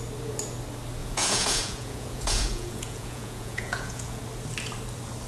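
Room tone: a steady low hum and hiss, with a few light scattered clicks and two louder brief noises about one and a half and two and a half seconds in.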